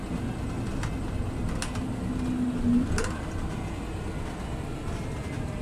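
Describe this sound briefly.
Scania OmniLink city bus running.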